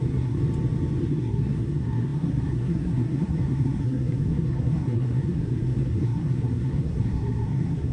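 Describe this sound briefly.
Steady low cabin roar of a Boeing 757-200 in flight, heard from a window seat over the wing: engine and airflow noise, with a faint steady high tone above it.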